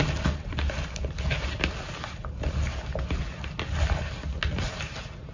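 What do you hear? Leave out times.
A hand tossing and squeezing sliced bitter gourd in a plastic bowl, the slices sticky with flour, spices and oil.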